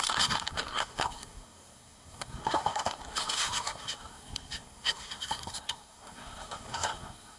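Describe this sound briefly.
Handling noise on a handheld camera: irregular bursts of scraping and crackling.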